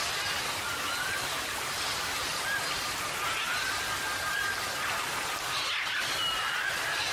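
Nature ambience: a steady hiss of water with birds calling over it in short rising whistles every second or two. A louder call stands out about five and a half seconds in.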